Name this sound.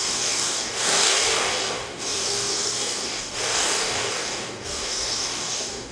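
breathing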